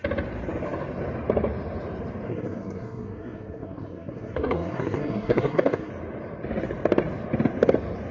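Gunfire: scattered sharp shots, several of them in quick runs of two or three close together.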